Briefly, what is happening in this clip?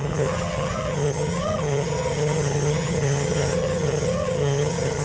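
Motors of a 4S FPV racing quadcopter (Apex Hornet 2306.6 2555KV motors with Gemfan Hurricane 5-inch props), heard from its onboard camera: a loud whine whose pitch swings up and down with the throttle during freestyle flight.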